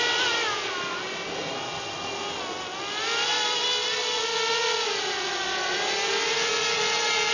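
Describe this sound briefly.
Walkera F210-3D quadcopter's brushless motors and propellers whining in flight, the pitch rising and falling as the throttle changes.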